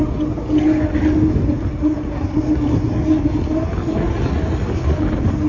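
Steady engine drone and road rumble heard from inside a moving vehicle, cutting in abruptly a moment after the start.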